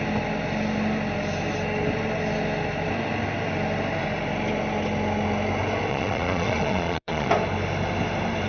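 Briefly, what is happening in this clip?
Sumitomo S265 hydraulic excavator's diesel engine running steadily under working load as it digs and moves soil, with a few short knocks from the machine.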